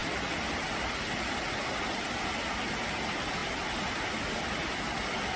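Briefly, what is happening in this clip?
Shallow rocky brook rushing over stones and small cascades, a steady, even rush of water.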